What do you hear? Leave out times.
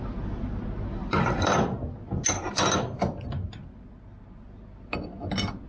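Metal clanks and scrapes of a steel crate hammer being worked in a cast-iron bench vise with a wrench to straighten its bent bar. The loudest knocks.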